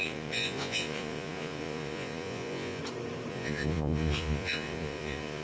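A metal fork clinking and scraping on a dinner plate in a scatter of sharp clicks, with a short, louder, low muffled sound about four seconds in.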